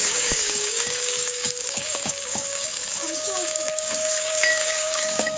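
Sliced onions dropped into hot oil in an iron wok, sizzling loudly from the moment they hit, with light clicks as they are tossed and stirred.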